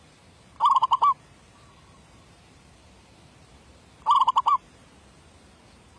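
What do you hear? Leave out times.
Zebra dove (merbok) cooing.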